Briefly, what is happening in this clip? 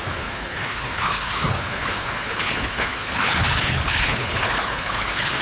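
Hockey game play: a steady hiss with scattered thuds.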